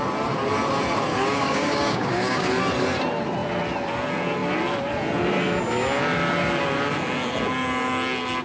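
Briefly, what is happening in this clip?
Snowmobile engines revving, several at once, their pitch sliding up and down.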